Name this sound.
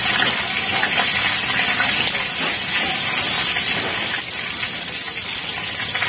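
frying fish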